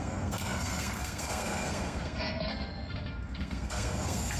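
An Aristocrat Lightning Link slot machine playing its loud win-celebration sound as the bonus win counts up after the free spins. It is a steady, dense rumble.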